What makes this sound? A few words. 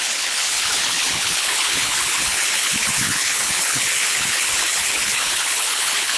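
water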